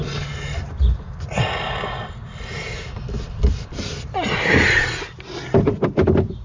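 A man breathing heavily and laboriously, several loud breaths in and out, the puffing of someone with lung problems working hard. A few low knocks of handling come between the breaths.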